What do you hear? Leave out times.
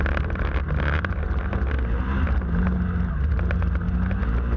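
Suzuki off-road vehicle's engine running loud, revving up and down again and again as it drives a rough dirt course, with occasional short knocks.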